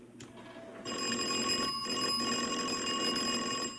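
Electric doorbell ringing steadily for about three seconds, starting about a second in and stopping just before the end.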